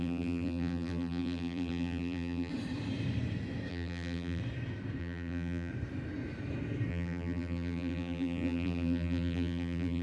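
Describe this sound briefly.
Double-stack container train's well cars rolling past: a steady rumble of steel wheels on rail.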